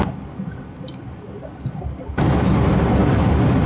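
Steady background hiss and low hum of a room, with no speech. It drops away abruptly for about two seconds, with a couple of faint ticks, then comes back.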